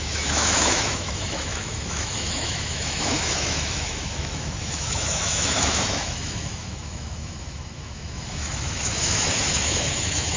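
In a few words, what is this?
waves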